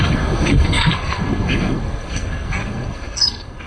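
Strong wind buffeting the microphone in gusts, with one hard thump about three-quarters of a second in, easing off toward the end. Short bird chirps sound over it, including a quick high call near the end.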